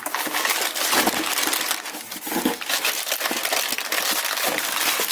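Plastic wrapping crinkling and rustling as a clutch disc sealed in a plastic bag is handled in its cardboard parts box. The crackling runs on with no break.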